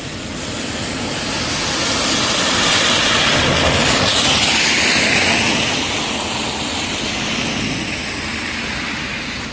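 A car passing by on a wet, slushy road, its tyre noise swelling to a peak about three and a half to four and a half seconds in and then fading away.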